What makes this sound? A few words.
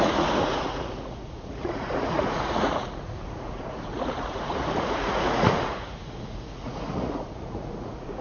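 sea waves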